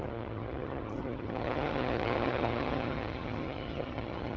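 Loud, continuous low rumble from the explosive demolition of a tall concrete power-station chimney as it collapses after the charges have fired.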